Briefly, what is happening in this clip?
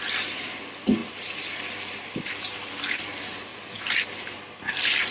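Spaghetti being tossed with silicone-tipped tongs in a frying pan of hot olive oil: wet squelching and short bursts of sizzling, with a few sharp knocks of the tongs against the pan.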